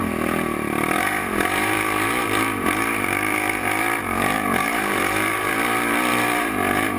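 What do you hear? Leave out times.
Yamaha sport quad (ATV) engine running as it is ridden, revs rising and falling again and again as the throttle is worked.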